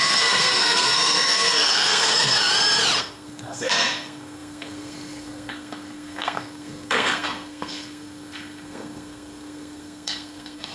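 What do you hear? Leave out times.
Cordless drill driving a screw through a wooden rubbing strake.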